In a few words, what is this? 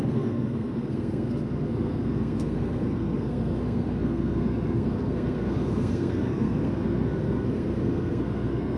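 truck engine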